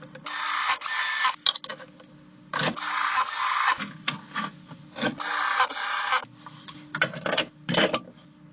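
Ryobi ONE+ cordless drill driving wood screws, its motor whirring in three pairs of short bursts. These are followed by a run of light knocks and clicks as tools are hung on the 3D-printed plastic mounts.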